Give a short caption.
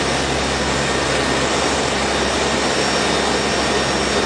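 Steady drone of an aircraft in flight heard from inside the cockpit: engine noise with a low steady hum under a constant rush of air.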